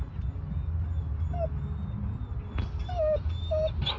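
A dog whining in a few short, high whimpers: one about one and a half seconds in, then two or three more near the end, over a steady low rumble.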